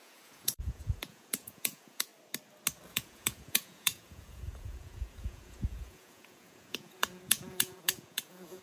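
Knife chopping on a cutting board: a run of sharp, even strikes about three a second, pausing briefly about two-thirds of the way in.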